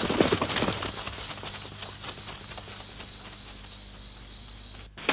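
Quick footsteps of several soldiers running off through the undergrowth, then night insects chirping in a steady pulsing trill that cuts off abruptly near the end, followed by a single sharp click.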